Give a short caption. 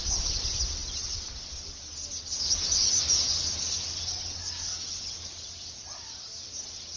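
A huge swirling flock of small birds overhead.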